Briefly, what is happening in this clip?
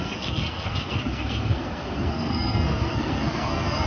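Street traffic: cars and a bus passing, a steady rumble of engines and tyres.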